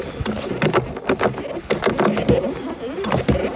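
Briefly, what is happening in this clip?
Hand ratchet clicking in short, irregular runs as the nuts holding the engine cover are undone, mixed with tool rattles and a few louder knocks from handling the cover.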